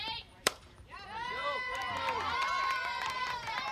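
A single sharp crack of a fastpitch softball bat hitting the ball, followed about half a second later by many high-pitched voices cheering and shouting at once.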